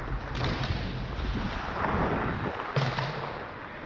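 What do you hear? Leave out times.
Ice hockey play heard up close from a skating player: skate blades scraping and carving the ice in a steady noisy rush.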